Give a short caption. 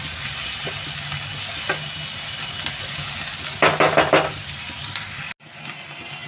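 Sliced onion, carrot and capsicum sizzling steadily in hot oil in a non-stick pan.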